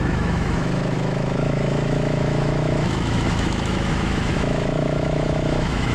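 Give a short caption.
Enduro motorcycle engine running under way.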